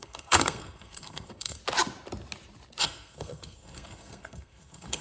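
Cardboard box lid being pulled open, its sealing tape tearing free and the cardboard crackling in three sharp rips about a second apart, with lighter scraping and rustling between.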